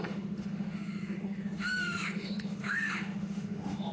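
Crow cawing: two loud caws about two and three seconds in, with a fainter one a second in, over a steady low hum.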